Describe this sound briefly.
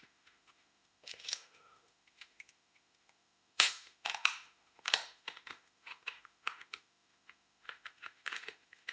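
Sharp clicks, taps and scrapes on an aluminium beer can as a hole is worked into its side for shotgunning.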